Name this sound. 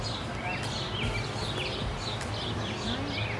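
bird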